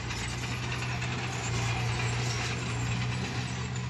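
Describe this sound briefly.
Small crawler bulldozer's diesel engine running steadily under load as it pushes and levels loose dirt, with scattered clanks from its steel tracks.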